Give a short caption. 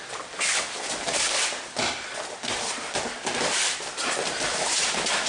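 Grappling on a mat: irregular thuds, scuffs and shuffling of bodies and limbs against the mat.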